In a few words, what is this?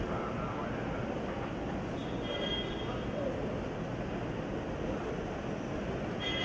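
background din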